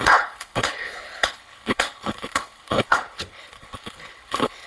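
One person clapping slowly: seven claps at about two a second, growing fainter after the first two and stopping about three seconds in.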